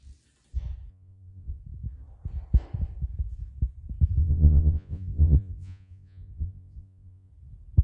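Irregular low thumps and rumble from a handheld phone being carried by someone walking: handling noise on the microphone mixed with footfalls, starting about a second in.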